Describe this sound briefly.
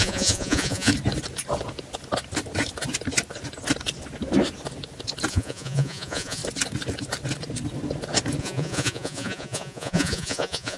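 Close-miked wet, sticky squelching and many small clicks of fingers mixing rice into curry gravy by hand.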